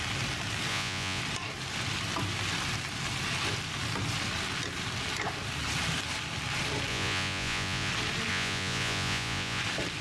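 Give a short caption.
Shredded chicken and vegetables sizzling in a frying pan as they are stirred and tossed with metal tongs, with scattered clicks and scrapes of the tongs against the pan.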